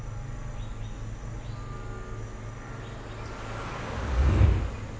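Low, steady rumble of cars driving on a road, with a whoosh that swells and fades about four seconds in.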